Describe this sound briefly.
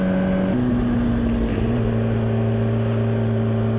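Motorcycle engine under way, revs climbing in pitch.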